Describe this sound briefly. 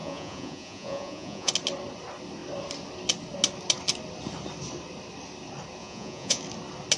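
White zebra finch pecking at millet seed in a plastic feeder tray: sharp, irregular beak clicks in quick clusters as it picks up and cracks the seeds.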